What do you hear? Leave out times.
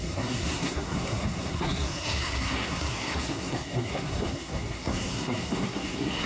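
GWR 4500-class 'Small Prairie' 2-6-2 steam tank locomotive moving along the track, with a steady rail rumble and scattered wheel clatter and clicks.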